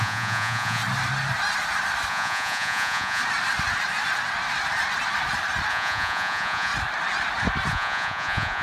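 A huge flock of snow geese honking overhead: thousands of overlapping calls blending into a dense, unbroken clamor.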